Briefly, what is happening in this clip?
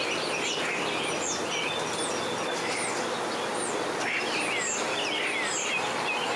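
Backyard chickens calling.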